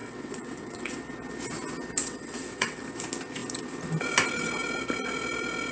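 Telephone ringback tone heard over a phone's speakerphone while the call rings unanswered. The tone stops a moment in and rings again about four seconds in, with a few light clicks and taps from the phone being handled in the gap.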